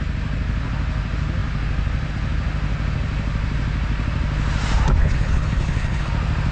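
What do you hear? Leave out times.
Steady low rumble of outdoor background noise.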